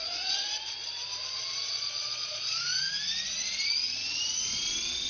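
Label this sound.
RC helicopter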